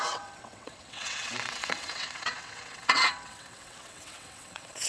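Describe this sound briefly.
Cow feet soup bubbling in a steel wok over a campfire, with a metal ladle clinking and scraping against the pan.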